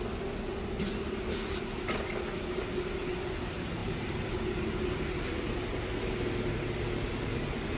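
Steady mechanical hum of running machinery, holding one even tone, with a few brief clicks or rustles about a half and one and a half seconds in.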